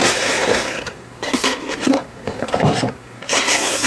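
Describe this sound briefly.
A cardboard box being opened by hand: the flaps and a white foam packing insert rub and scrape, with scattered sharp clicks and taps.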